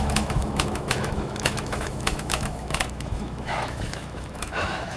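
Typewriter keys being struck: an irregular run of sharp clacks, several a second.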